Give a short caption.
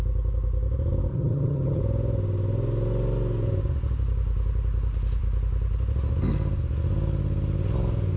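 Side-by-side UTV engine running and revving up and down in short bursts as the machine crawls down a steep rock ledge, with occasional knocks and scrapes of tyres and chassis on the stone.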